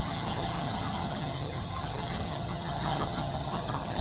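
A car engine idling: a steady low hum that shifts slightly in pitch about a second in.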